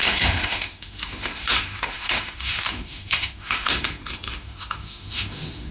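A sheet of A4 paper being folded by hand: irregular crinkles and rustles, several a second, as fingers fold a triangular flap along an edge and press the crease flat.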